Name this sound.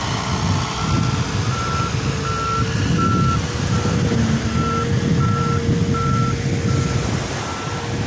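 reversing alarm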